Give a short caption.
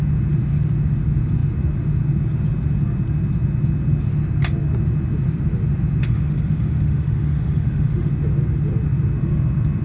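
Inside the cabin of a Boeing 787-9 taxiing: a steady low rumble from the General Electric GEnx-1B engines at taxi power and the airframe rolling.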